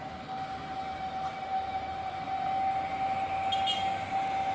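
Heavy truck straining up a steep grade in low gear, with a steady high howl from its drivetrain that grows louder as it approaches.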